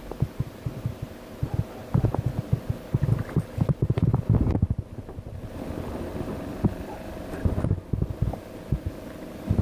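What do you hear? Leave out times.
Irregular low knocks and bumps of handling on a fishing boat as a small fish is landed and unhooked, over a faint steady hum.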